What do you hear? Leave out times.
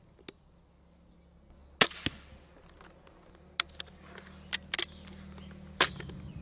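EK Archery Cobra System Adder crossbow with its 180-lb limbs being cocked and fired repeatedly through a five-bolt magazine: a series of sharp snaps and clacks, several coming in quick pairs, with bolts striking a foam block target.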